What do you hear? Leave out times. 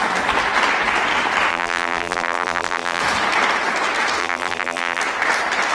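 Audience applause in a concert hall, greeting the performers as they come on stage.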